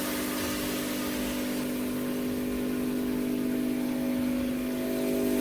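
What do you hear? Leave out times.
Automatic coffee-bean weighing machine running: its feeder motor hums steadily over the rush of roasted beans pouring into the weigh hopper. The hum swells slightly.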